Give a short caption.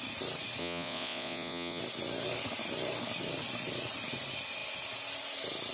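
Electric hand mixer running steadily at speed, its beaters whipping thick white cream in a stainless steel bowl. It is a loud, steady motor sound with a high hiss over a fast flutter.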